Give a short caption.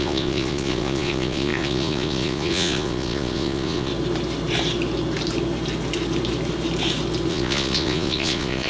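A corgi working at an egg with her mouth: irregular small clicks, licks and crunches as she bites and licks at it. A steady low hum runs underneath.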